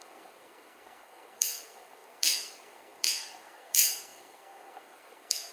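Metal nail clipper cutting fingernails: five sharp snips, four in a row under a second apart, then a fifth after a short pause.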